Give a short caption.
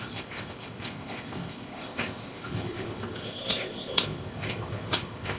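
Close-up eating sounds: faint, irregular small clicks and smacks of chewing, with fingers breaking up a piece of fried food on a plate. A few of the clicks stand out louder.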